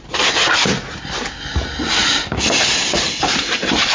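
A damp cloth wiped in strokes over the plastic case of a Macintosh 512Ke, with a few light knocks as the cloth and machine are handled.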